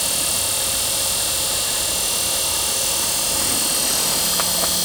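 Steady high-pitched hiss with a faint low hum underneath, and a few faint ticks about four and a half seconds in.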